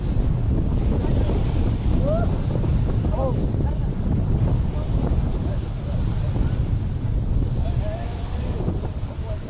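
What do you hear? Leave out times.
Wind buffeting the microphone as a steady low rumble, over small waves washing onto a sandy shore.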